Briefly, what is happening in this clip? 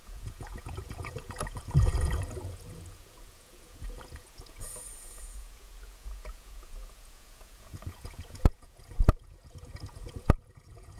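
Muffled underwater sound from a camera held by a scuba diver.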